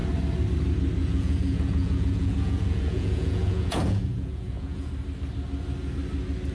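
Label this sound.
car door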